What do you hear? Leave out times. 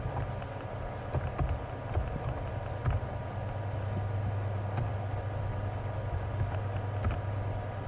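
Steady low hum with scattered light clicks of computer keyboard typing.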